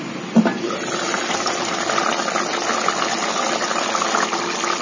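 A glass pot lid clinks once about half a second in, then a thick egg curry bubbles and sputters steadily as it simmers on low flame to thicken.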